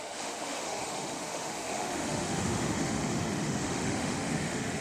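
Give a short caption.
Ocean surf: waves breaking and washing up the beach.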